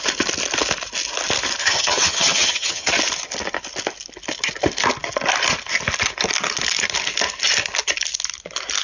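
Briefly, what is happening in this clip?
Plastic wrapping being torn and crinkled by hand as a sealed trading-card box is opened and its wrapped packs are handled: irregular crackling and ripping in stretches, with a few short pauses.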